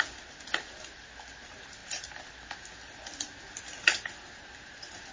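A handful of faint, scattered light clicks from hands working slowly at the paper wrapping of a small gift box.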